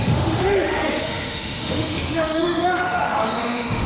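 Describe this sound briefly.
Basketball game play in a gym: a ball bouncing and thudding on the hardwood floor, short sneaker squeaks, and players' voices calling out, all echoing in the large hall.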